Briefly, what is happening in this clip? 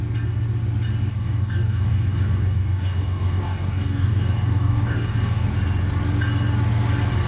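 BNSF ET44C4 diesel locomotive, its GEVO V12 engine working under the load of a loaded grain train, passing by. A steady low engine drone grows slowly louder as it comes closer.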